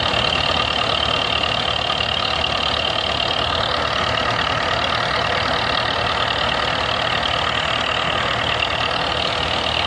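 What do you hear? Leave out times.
Old Belarus tractor's diesel engine running steadily under load while driving a thresher that is being fed maize cobs, the two machines making one continuous mechanical din.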